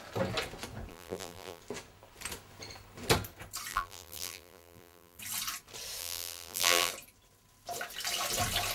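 A person urinating into a toilet bowl. The stream splashes in stop-start spells over the last few seconds, after a run of small clicks and rustles.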